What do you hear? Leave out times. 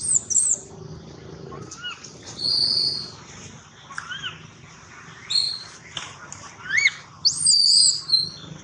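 Baby long-tailed macaque crying.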